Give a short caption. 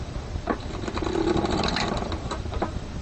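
Circular sock machine cranked briefly.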